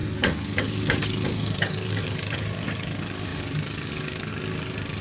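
A motor runs with a steady hum. A few sharp knocks sound during the first two seconds.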